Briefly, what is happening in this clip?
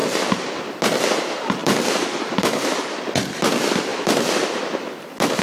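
Fireworks display.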